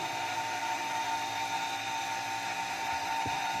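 Steady electric motor whine with a fixed high tone, like a running pump or compressor, and a brief knock near the end.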